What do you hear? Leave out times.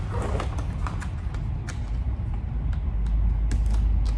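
Black vinyl wrap film and its backing paper being handled and laid onto a car bumper: irregular crinkling, crackling and small taps, over a low steady hum.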